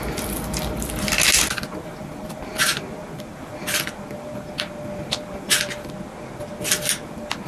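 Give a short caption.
Kitchen handling sounds.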